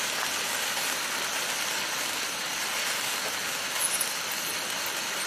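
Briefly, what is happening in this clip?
Wood-stick gold sparklers burning: a steady fizzing hiss with a few faint crackles of sparks.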